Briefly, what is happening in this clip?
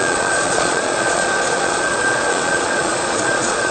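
Foredom bench lathe running steadily with a steady high whine, a ring pressed against its cloth buff charged with bobbing compound to cut out the first layer of scratches.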